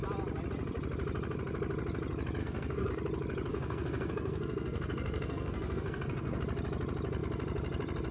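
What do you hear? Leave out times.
Kubota walking tractor's single-cylinder diesel engine running steadily, with no change in speed.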